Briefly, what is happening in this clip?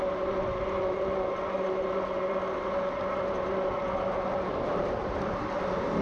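Zugo e-bike under way: the electric motor gives a steady whine of several held tones over a low rumble of wind and tyres.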